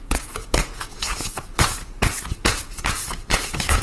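Tarot deck shuffled by hand: a soft rustle of cards broken by sharp slaps as packets are dropped from one hand onto the other, uneven, about two or three a second.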